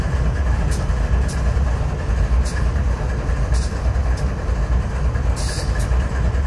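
Diesel freight locomotives rolling slowly by: a steady, loud low engine rumble with a faint steady whine over it and a few scattered sharp clicks.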